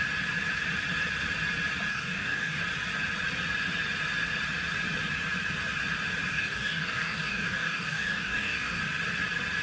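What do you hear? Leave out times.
Small battery-powered facial cleansing brush running against the skin, a steady buzzing whine that holds the same pitch throughout.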